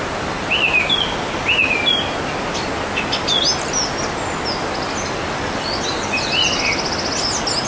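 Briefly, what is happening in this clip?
Steady rush of a river, with small songbirds chirping and singing throughout, including a few rapid trills.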